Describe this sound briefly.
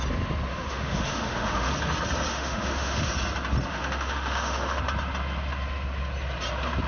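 Heavy diesel earthmoving machinery running with a steady deep rumble.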